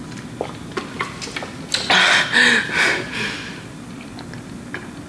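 A person gulping almond milk straight from the carton: small swallowing clicks, with a louder breathy vocal sound about one and a half seconds in.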